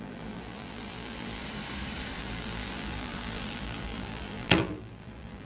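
Pancakes frying in a pan, a steady sizzle. A single sharp click comes about four and a half seconds in, and the sizzle is fainter after it.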